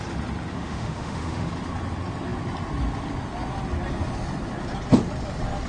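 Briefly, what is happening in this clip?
Steady low engine rumble, as of motors idling nearby.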